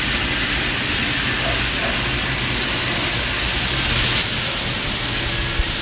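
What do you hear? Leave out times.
Several N-scale model trains running at once on their track, a steady whirring hiss of small wheels and motors.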